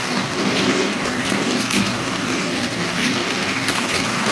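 Several battery-powered TrackMaster toy train engines running on plastic track: a steady whirring of small electric motors and rolling wheels, with a few sharp clicks of plastic toys being handled.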